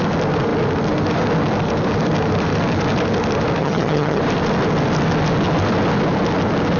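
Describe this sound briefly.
A motorised rail vehicle running steadily as it rolls along the track: a constant engine hum over rolling noise.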